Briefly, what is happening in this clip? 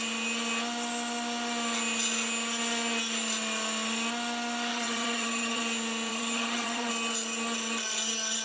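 Bench grinder motor humming steadily while a rusty steel hammer head is held against its spinning wheel, with a steady high hiss of the rust being scoured off.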